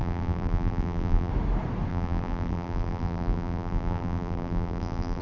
St Mary's Butts, Reading, UK - Blackbird alarm calls
Passing Bill's restaurant, I noticed the distinctive sounds of a Blackbird. I remembered that Phil Harding had mentioned the sound of this species is a bit like scissors and decided to record the sound so I could later compare it to the snip snip snip of my amazing pair of Ernest & Wright scissors. You can hear the rumble of Reading all around - truly there is nowhere in my town to get away from the bass of traffic - but you can also hear this bird, who has made its home in the trees near a restaurant and the church yard of St. Mary's Butts. The singing tones of the bus brakes, the snip snip snip of the Blackbird; these are all sounds of winter evenings in Reading. I really enjoyed standing in the cold blue light and listening to my town and this Blackbird making his evening calls within it. Recorded with EDIROL R09.